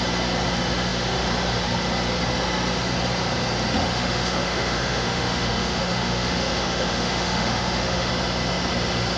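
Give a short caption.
Steady electric motor hum with a constant machine drone, from the drive motor of a magnetic roller separator running, with a few faint ticks.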